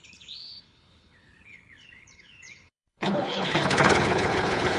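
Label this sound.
water pouring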